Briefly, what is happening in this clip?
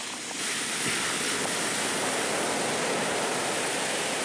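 Heavy surf of a stormy sea.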